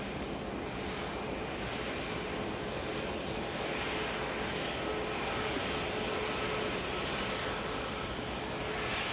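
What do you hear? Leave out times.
Boeing 737 MAX's CFM LEAP-1B turbofans running at taxi thrust.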